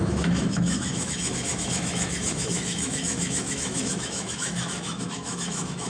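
Hacksaw blade sawing through the tip of a bull's horn in quick, regular back-and-forth strokes, a dry rasping sound, cutting the point off to blunt the horn.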